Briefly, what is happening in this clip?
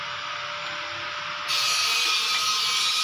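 Steady machine noise with a thin high whine, like a power tool running, and no distinct clicks or knocks.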